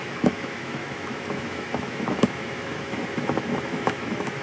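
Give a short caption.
Scattered light clicks and taps of plastic and metal parts being handled as a softbox light head is fitted onto the top of a tripod light stand.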